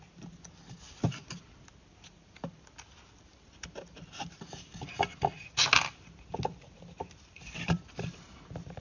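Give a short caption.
Handling noise.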